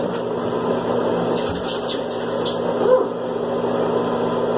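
Steady electric motor hum, like a running fan, with a brief higher-pitched sound about three seconds in.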